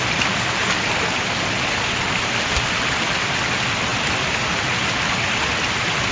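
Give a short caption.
Steady rain, an even hiss.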